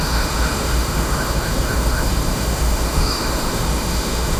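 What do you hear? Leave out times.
Evening outdoor ambience over flooded farm furrows: many short animal calls repeating quickly, over a steady high tone and a low rumble.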